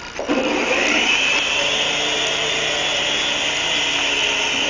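Small toy RC helicopter's electric motors and rotor gears starting up about half a second in, then a steady high-pitched whir as it flies.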